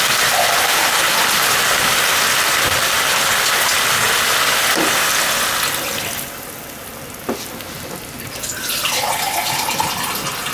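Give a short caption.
Water poured into a pot of stir-fried pork and vegetables.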